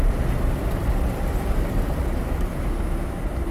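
Inside the cab of a 2005–06 Chevrolet Silverado pickup driving on a road: steady low rumble of engine and tyre noise. There is no grinding from the newly replaced hub bearing; it runs quiet.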